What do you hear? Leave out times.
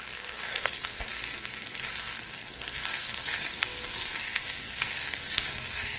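Fried rice sizzling in a wok while a spatula stirs and turns it over, with scattered light clicks and scrapes of the spatula against the pan.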